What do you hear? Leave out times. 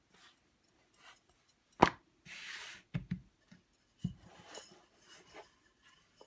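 Ridged wooden rolling pin rolling and rubbing over dough on a stone worktop, with scattered sharp knocks as the pin is handled against the counter.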